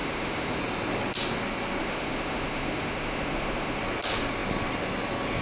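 Two sharp snips about three seconds apart: side cutters trimming the two leads of a newly soldered replacement capacitor on an LED driver board.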